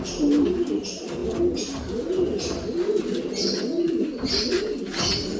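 Several domestic pigeons cooing at once in a loft: low, overlapping, wavering coos throughout.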